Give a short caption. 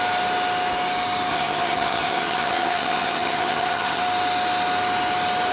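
Pet grooming blow dryer running steadily, a rush of air through its hose with a constant whine on top, drying a wet cat.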